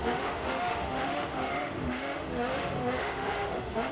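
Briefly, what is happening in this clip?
Toyota Land Cruiser engine revving up and down again and again while the SUV spins donuts, with its tyres squealing on the tarmac.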